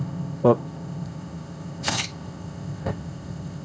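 A Canon DSLR's shutter firing once, about one and a half seconds in, released by a homemade intervalometer. It is the sign that the intervalometer is working.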